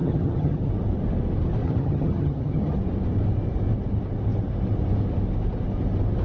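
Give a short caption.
Steady low rumble inside the cabin of an Airbus A330-200 rolling along the runway after landing: engines and landing gear on the pavement heard together, with faint held engine tones over it.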